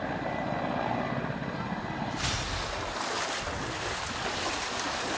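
Helicopter flying overhead, its rotor beating steadily. About two seconds in, the sound switches to a brighter, hissy outdoor wash of noise with faint voices.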